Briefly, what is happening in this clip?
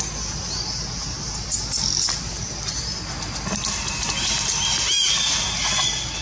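Steady low outdoor background rumble.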